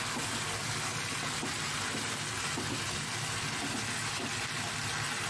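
A paste of sesame, tomato, ginger and green chilli sizzling steadily in hot mustard oil in a frying pan, stirred with a spatula.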